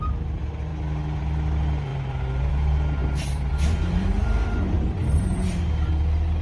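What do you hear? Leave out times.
Front-loader garbage truck, a Mack LR, revving its engine to work the hydraulic forks while emptying a dumpster, the engine pitch rising and falling.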